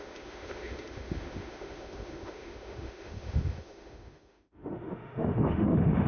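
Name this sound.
wind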